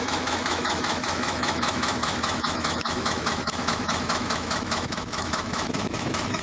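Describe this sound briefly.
Lister HA2 two-cylinder air-cooled diesel engine running steadily, a rapid, even clatter of firing strokes, heard close up in the engine hole.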